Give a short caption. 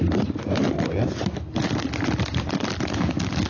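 Plastic snack bag of cheese curls crinkling and crackling continuously as it is handled and tugged at to get it open.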